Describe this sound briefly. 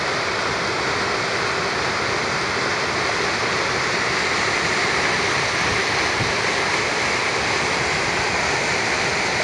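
River whitewater rushing steadily through rapids and a small fall, an even, unbroken rush of water.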